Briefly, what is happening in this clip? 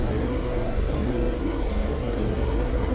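Steady low rumble of a double-decker bus in motion, engine and road noise heard from inside on the upper deck.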